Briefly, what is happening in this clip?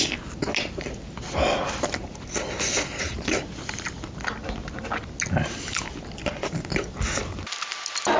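Close-miked chewing of mint chocolate chip ice cream, with wet mouth sounds and many small sharp crunches from the crunchy chocolate balls in it.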